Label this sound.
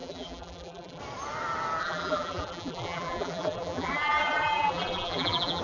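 sheep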